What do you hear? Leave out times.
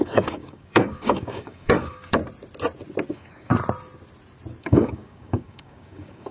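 A kitchen knife jointing a raw duck on a cutting board.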